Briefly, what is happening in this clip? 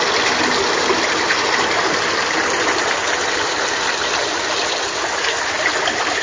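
Tinguiririca River's water rushing steadily.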